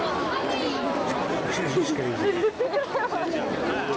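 Crowd chatter: several people talking at once close by, with one nearer voice standing out around the middle.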